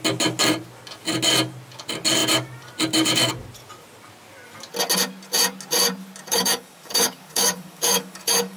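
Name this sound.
file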